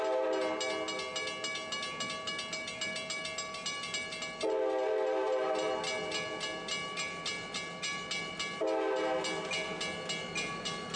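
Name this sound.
train horn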